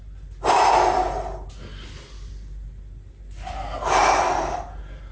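A man breathing hard from exertion during forward lunges: two heavy breaths out, the first starting sharply about half a second in, the second about three seconds later.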